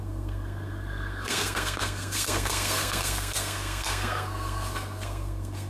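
Sheet of paper crinkling and rustling in the hand: a cluster of crisp crackles between about one and a half and four and a half seconds in, over a steady low hum.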